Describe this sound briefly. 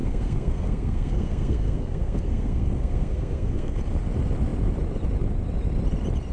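Steady wind rush buffeting the camera microphone on a motorcycle at highway speed, with the Hero Xpulse 200 4V's single-cylinder engine running underneath.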